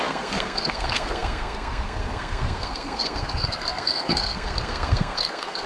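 A stream running over a shallow bed, an even rushing of water. From about two seconds in, a faint high chirping repeats rapidly in the background.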